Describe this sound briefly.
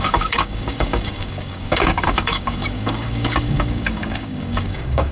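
A spatula scraping and knocking against a stainless steel wok as clumps of fried rice with egg are broken up, in quick irregular strokes over a steady sizzle of frying.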